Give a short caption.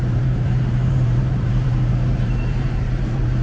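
Steady low hum of a supermarket's refrigerated display cases and ventilation, with a few faint, short high tones now and then.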